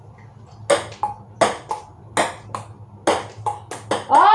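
Table tennis rally indoors: a ping-pong ball clicking off paddles and the table, about ten sharp hits at a quick, uneven pace.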